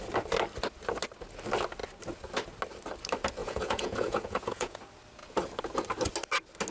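Screwdriver turning a screw in the plastic back casing of an old stereo: irregular small clicks and scrapes of the tool and the handled case.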